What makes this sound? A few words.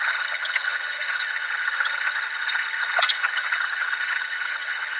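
plastic model part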